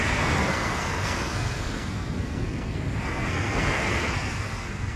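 Sea waves breaking and washing up the beach, swelling twice in a hissing surge, with wind buffeting the microphone as a steady low rumble.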